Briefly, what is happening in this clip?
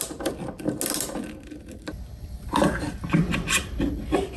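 Hands assembling a small diode laser mount: irregular clicks, taps and rubbing as small parts and acrylic panels are fitted to the housing.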